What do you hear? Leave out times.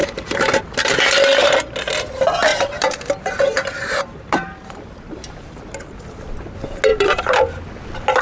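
Aluminium pots, lids and pan of a Trangia cook set clanking, clinking and scraping against each other as they are taken apart and set down.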